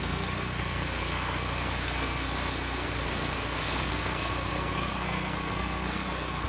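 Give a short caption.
Walk-behind snowblower's small engine running steadily.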